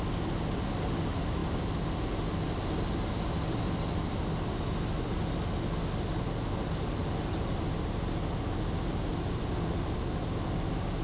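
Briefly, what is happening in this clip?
Helicopter in steady flight: engine and rotor running at a constant pitch, a loud unbroken low hum.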